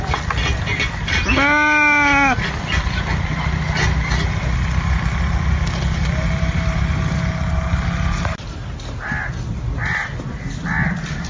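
A goat bleats once, a single call about a second long. Under it runs a steady low background hum that cuts off suddenly about three-quarters of the way through.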